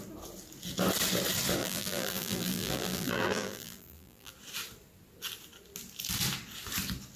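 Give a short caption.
Knife cutting through crisp, flaky baked puff pastry on baking parchment: crackling, crunching strokes with the paper crinkling, in three spells separated by pauses.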